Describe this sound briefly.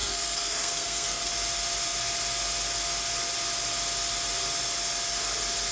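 Haas Multigrind CB CNC grinding machine grinding a hob cutter: a steady hissing rush of the grinding wheel and coolant spray, with a faint steady whine.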